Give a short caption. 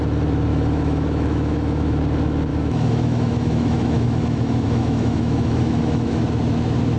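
Light aircraft's piston engine and propeller running steadily through the takeoff and climb, heard from inside the cockpit.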